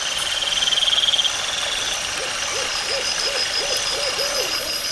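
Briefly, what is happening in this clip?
Repeating night-time animal calls.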